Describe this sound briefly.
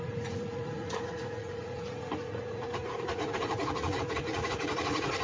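Dishes being washed by hand at a kitchen sink: a few scattered clinks of dishware.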